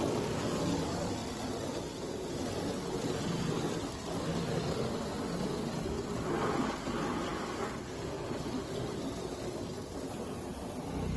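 A jet of water from a garden hose spraying against a truck's radiator fins, a steady rushing spatter.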